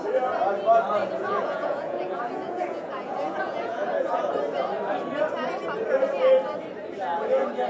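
Indistinct chatter of several people talking at once, with no clear single voice.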